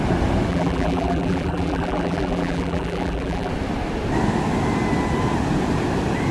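Sea surf breaking and washing up a sandy beach, a steady rushing noise. About four seconds in it gets a little louder and a faint thin tone comes in.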